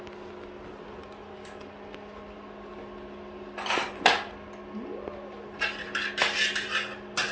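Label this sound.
dishes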